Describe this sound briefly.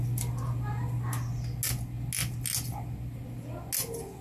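Small pointed metal tool clicking and scraping against a hair dryer's speed-switch contacts as they are cleaned: scattered light clicks.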